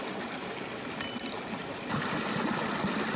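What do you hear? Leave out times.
Shallow stream running over rocks, its rush stepping louder and quieter at several points, with a few sharp knocks here and there.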